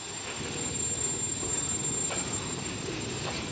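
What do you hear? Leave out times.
Loaded clinker freight wagons rolling slowly past during shunting, their wheels clacking over the rail joints.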